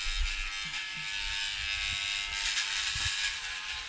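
Electric dog grooming clippers buzzing steadily as they cut through a man's hair.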